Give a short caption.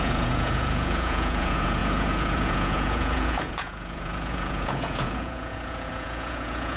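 John Deere 410G backhoe loader's diesel engine running steadily.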